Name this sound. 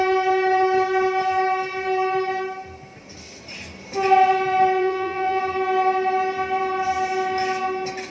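train horn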